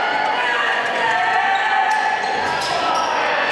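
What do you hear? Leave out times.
Basketball bouncing on a hardwood gym floor, sharp knocks ringing in a large echoing gym, with voices calling out over them.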